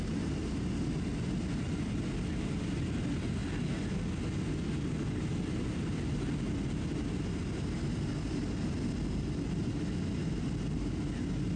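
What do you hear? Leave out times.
Steady cabin noise inside a Boeing 737-700 on approach: the CFM56 jet engines and the airflow around the fuselage make an even, deep roar that holds unchanged throughout.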